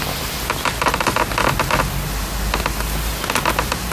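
Falling wet snow pattering on a car's windscreen: irregular light taps that come in small clusters, over a faint low hum.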